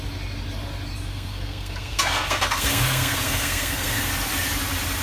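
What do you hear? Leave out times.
Chrysler 300 SRT's HEMI V8, breathing through a Mopar cold air intake, running at idle. It is a steady low rumble.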